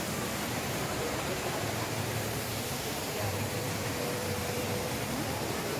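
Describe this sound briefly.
Steady rushing roar of the Rain Vortex, a tall indoor waterfall falling through the dome, with faint voices beneath it.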